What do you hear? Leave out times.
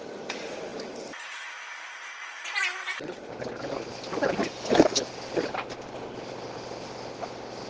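Clicks and rattles of hands and a small screwdriver working on a plastic clock radio, unscrewing its speaker brackets and lifting the speaker out of the cover.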